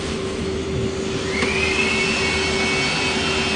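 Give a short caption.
Hybrid inverter cooling fans running steadily while the inverter carries a heavy load of about 4.9 kW from the battery.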